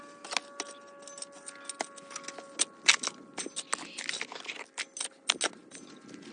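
A metal shovel digging into garden soil, with many sharp gritty scrapes and clicks as the blade is driven in and levered out.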